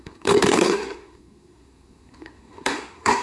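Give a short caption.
Hands handling small plastic containers over a plastic bowl of slime, making crinkling, crackling and clicking sounds in scattered bursts with pauses between.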